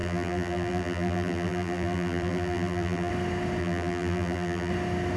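Steady background hum and hiss with a constant pitched tone, unchanging throughout.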